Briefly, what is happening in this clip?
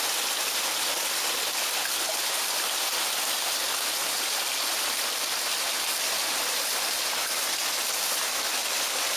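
Mountain river water rushing and splashing over rocks in a steady hiss.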